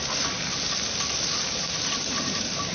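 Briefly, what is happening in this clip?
Breakfast frying in a skillet, sizzling steadily, while a spoon stirs it and scrapes and clicks against the pan, with a few sharper knocks of metal on metal.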